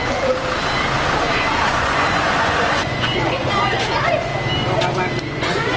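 Tow truck's engine idling with a steady low rumble, with scattered voices talking over it.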